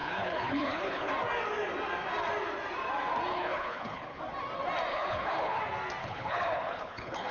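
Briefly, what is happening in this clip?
Basketball game play in a gym: the ball bouncing on the hardwood court amid players' and spectators' voices and shouts, continuous throughout.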